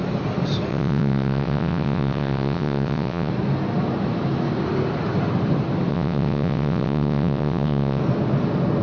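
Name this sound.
car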